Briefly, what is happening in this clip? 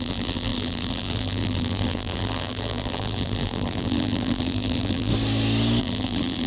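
ATV engine running under way.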